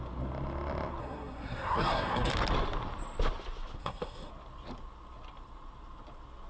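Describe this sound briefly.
Two cars colliding at an intersection.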